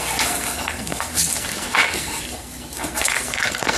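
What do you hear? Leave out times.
Two pit bull puppies eating dry kibble from their bowls: irregular crunching and clicking of teeth on the food and dishes.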